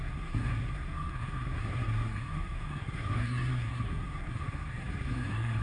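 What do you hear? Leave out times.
ATV engine running at trail speed.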